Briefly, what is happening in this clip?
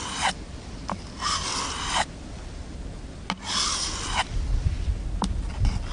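Knife blade drawn again and again across 600-grit wet/dry sandpaper glued to a wooden board, sharpening the edge.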